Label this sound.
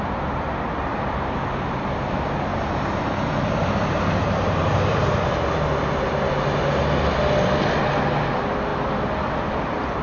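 diesel locomotive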